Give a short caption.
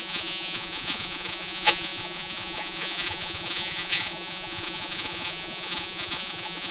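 Steady hiss with a constant electrical hum and whine from a sewer inspection camera rig.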